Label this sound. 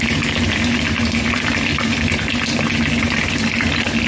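frying food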